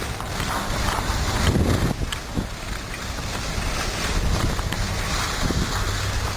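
Wind buffeting the microphone of a camera carried by a downhill skier, mixed with the skis sliding and scraping over packed snow.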